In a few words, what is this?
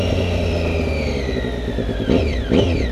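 motorcycle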